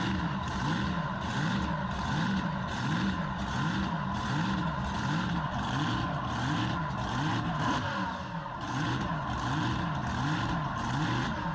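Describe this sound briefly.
Drag boat's engine running steadily at low speed on the water.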